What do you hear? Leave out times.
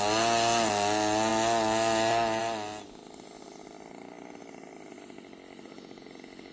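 Small engine of a radio-controlled model aircraft flying 3D aerobatics.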